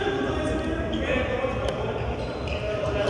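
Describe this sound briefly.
Indoor gymnasium ambience: scattered voices, basketballs bouncing on the hardwood court and short high squeaks.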